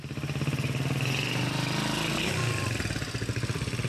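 Small motorcycle engine running as it approaches and passes, growing louder over the first second, then steady with a brief shift in engine pitch near the middle.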